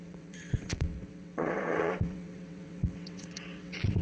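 Steady electrical hum on the call's audio line, with about four short clicks scattered through it and a brief burst of hiss about one and a half seconds in.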